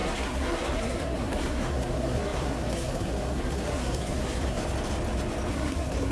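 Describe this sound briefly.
Diesel locomotive under way, heard from inside its cab: the engine runs with a steady low drone and hum while the wheels knock irregularly over the track.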